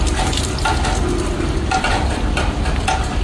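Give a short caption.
Water splashing and trickling on wet concrete during an outdoor hose bath, a steady crackling hiss, with a few short squeaks scattered through it.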